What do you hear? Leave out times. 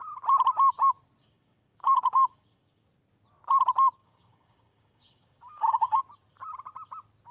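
Zebra dove (perkutut) cooing.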